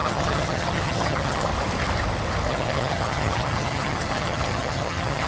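Storm runoff rushing along a street gutter and pouring over a curb edge in a shallow cascade: a steady splashing of fast-flowing water.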